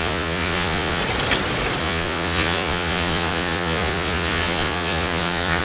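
Water from a drinking-water spring running steadily.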